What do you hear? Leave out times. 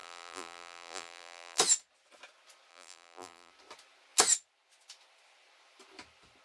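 Nail gun driving nails into wooden siding boards.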